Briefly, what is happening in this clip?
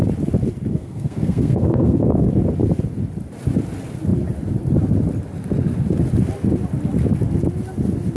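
Wind buffeting the phone's microphone in uneven gusts, with indistinct voices of people around.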